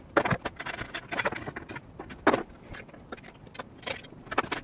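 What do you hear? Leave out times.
Aluminium extrusion profiles, steel corner brackets and hammer nuts handled by hand on a wooden board: irregular metallic clinks, clicks and clatter as the parts are picked up, set down and fitted. A longer scrape comes late on.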